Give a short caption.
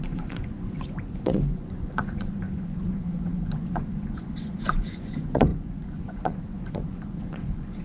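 Small waves lapping and slapping against a fishing kayak's hull over a steady low rumble, with irregular light knocks and clicks.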